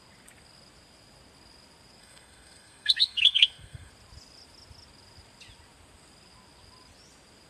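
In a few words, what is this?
bulbul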